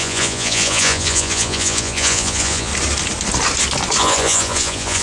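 A litter of four-week-old Pomeranian puppies eating canned puppy food together from one bowl: a busy run of quick, wet lapping and smacking clicks.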